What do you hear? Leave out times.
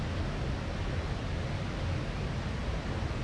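Steady rush of a waterfall and river rapids.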